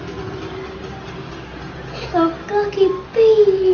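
A young child singing in drawn-out notes. A faint held note comes first, then louder notes from about halfway, and the last one is held and slides down.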